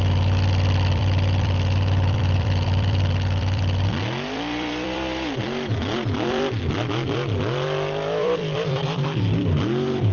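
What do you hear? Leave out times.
The 1520-hp King Sling mega truck's engine idling steadily.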